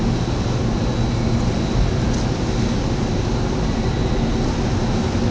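Steady wash of noise in an indoor swimming pool hall: water sloshing and splashing over a constant low hum.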